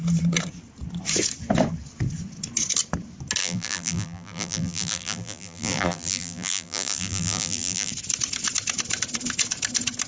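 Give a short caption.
Hand ratchet on a long socket extension clicking in quick runs as the bolts of the plastic thermostat housing on a 1.9 TDI engine are driven in, with occasional louder clicks and knocks of the tool.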